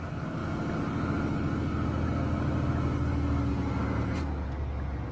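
Scania truck's diesel engine with a straight-through exhaust, running steadily under way, heard from inside the cab. A single sharp click comes about four seconds in.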